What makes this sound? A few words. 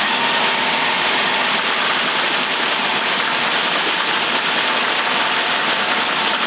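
electric motor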